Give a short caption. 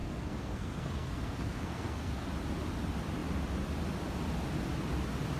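Iguaçu Falls.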